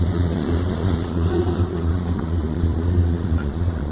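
A freight train's autorack and covered hopper cars rolling by, a steady low rumble of wheels on the rails.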